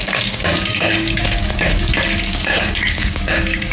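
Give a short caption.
Dried red chillies and mustard seeds frying in hot oil during tempering: a steady sizzle dotted with many sharp crackling pops. A steel ladle stirs them around the pan.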